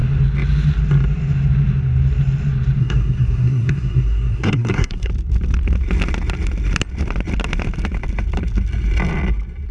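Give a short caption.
Wind rushing hard over the microphone of a wing-mounted camera on a tandem hang glider in flight, with a low drone that slowly falls in pitch.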